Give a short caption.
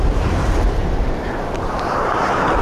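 Ocean surf washing onto a sandy beach, with wind buffeting the microphone.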